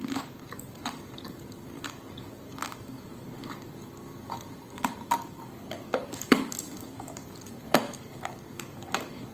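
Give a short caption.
Biting and chewing a dry chunk of koksol clay.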